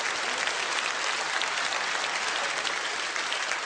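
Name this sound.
audience applause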